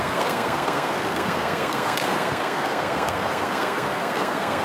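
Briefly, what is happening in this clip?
Flowing water of a mountain river rushing steadily.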